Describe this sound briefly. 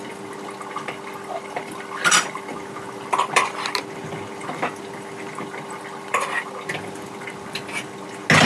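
Scattered knocks and light clatter of hands working among a plastic bowl, a pot and softened cabbage leaves while rolling stuffed cabbage.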